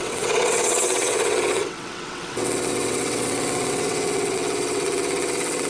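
Wood lathe running with a turning tool cutting a spinning blank of burl wood and epoxy resin: a steady motor hum under the scrape of the cut. The sound drops briefly about two seconds in, then carries on steadily.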